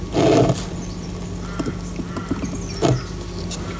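Handling noise as a camera is set down and positioned: a short rustle about half a second in, a few faint ticks, and a sharp click about three seconds in, over a low steady hum.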